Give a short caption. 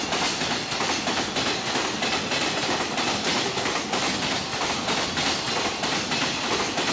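Long JR Freight container train rolling past, its wagon wheels pounding over rail joints in a loud, steady clickety-clack.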